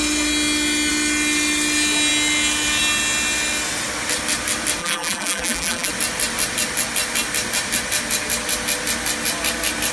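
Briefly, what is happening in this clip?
MultiCam MG Series CNC router cutting sheet stock, its spindle running at 18,000 RPM and feeding at 120 inches per minute: steady machine noise with a high whine.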